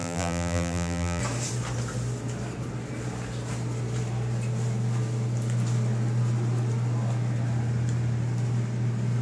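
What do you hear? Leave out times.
Toto toilet tank refilling after a flush.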